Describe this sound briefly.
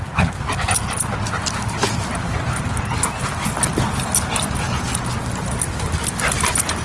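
Two dogs play-fighting: panting and dog vocal noises, with many short scuffs and clicks scattered through.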